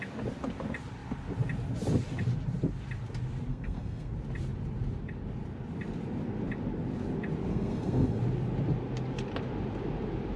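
Inside a Tesla's cabin on a wet road: the turn-signal indicator ticking evenly, about one and a half ticks a second, over the rumble of tyres and road as the car pulls away and turns. Near the end the sound drops suddenly to a much quieter hiss.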